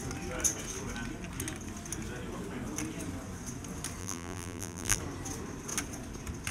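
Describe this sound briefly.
Poker chips clicking now and then as players handle their stacks, over faint background voices in the card room.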